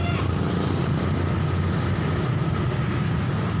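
Street traffic at an intersection: motorcycles and cars running, a steady low rumble of engines and road noise.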